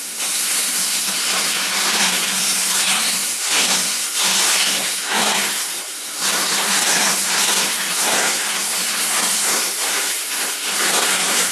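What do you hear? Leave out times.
Kärcher DE 4002 steam cleaner jetting steam from its hand-held nozzle onto bathroom tile grout: a loud, continuous hiss that surges and dips repeatedly as the nozzle works along the joints.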